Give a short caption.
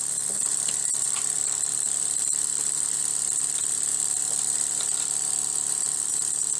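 Small vertical model steam engine with a 5/16-inch bore and stroke, running fast with a steady hum.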